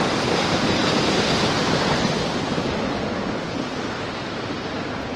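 Steady rush of water released from the dam, falling from a great height. It eases slightly about halfway through.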